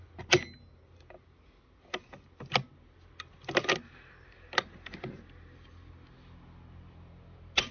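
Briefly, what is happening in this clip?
Irregular sharp metallic clicks and clacks as a Persian Brno Mauser bolt-action rifle is handled and its bolt and action worked by hand.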